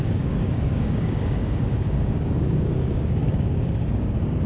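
Steady rumble of heavy, slow-moving road traffic, mostly small motorcycle engines running close by in a jam.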